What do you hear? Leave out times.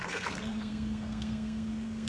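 Brushless electric motor of a home-built kayak drive humming at a steady pitch over water and wind noise.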